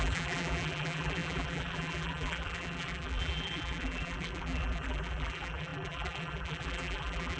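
Steady rumble of road traffic with faint distant voices.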